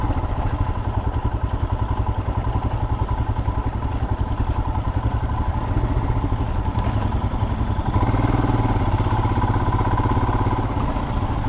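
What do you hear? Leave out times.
Royal Enfield Himalayan's single-cylinder engine running steadily while the bike is ridden along a dirt trail, with occasional faint knocks and clatter from the rough ground.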